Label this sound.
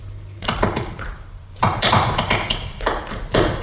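percussive taps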